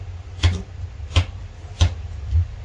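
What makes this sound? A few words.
clicking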